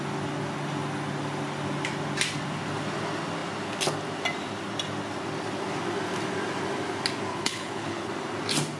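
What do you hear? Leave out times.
Kitchen noise during cooking: a steady hiss with a low hum, broken by about ten sharp clicks and knocks of utensils and cookware.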